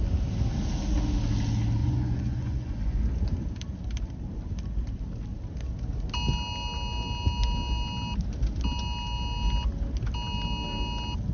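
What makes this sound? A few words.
emergency alert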